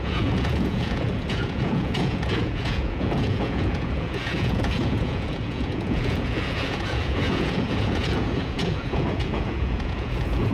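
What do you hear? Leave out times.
Ride noise inside a JR Tsuyama Line diesel railcar running at speed: a steady rumble from the train, with the wheels clicking over rail joints again and again.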